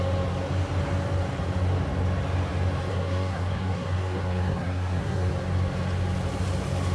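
Komatsu PC240LC-10 super long front excavator's diesel engine running steadily while the long-reach arm works the bucket in and out of the water: a constant low drone with a steady higher tone above it.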